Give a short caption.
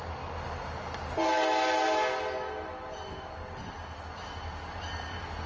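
Train's multi-chime air horn sounding four blasts, the third shortest, in the long-long-short-long pattern for a grade crossing, over the steady low rumble of the passing train.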